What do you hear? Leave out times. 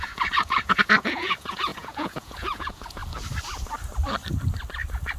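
A flock of ducks, Muscovies among them, pecking and nibbling at an apple: rapid runs of bill clicks and snaps.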